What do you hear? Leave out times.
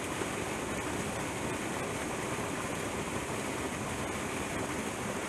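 Steady rushing of water from a small stream cascade pouring into a pool.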